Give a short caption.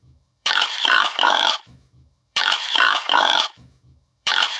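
Pigs grunting and squealing.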